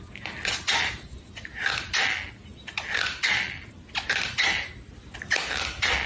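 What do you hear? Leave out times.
A cat gnawing at a rubber slide slipper.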